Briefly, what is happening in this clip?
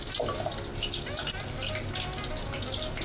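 Breaded brulee bomb balls deep-frying in hot oil in a stainless steel pot: the oil bubbles and crackles steadily with a dense run of small pops.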